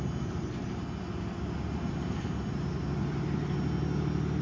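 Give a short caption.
MAN Lion's City Euro 6 city bus driving along, heard from inside the passenger cabin: its D0836 inline-six diesel and Voith DIWA 6 automatic gearbox run steadily.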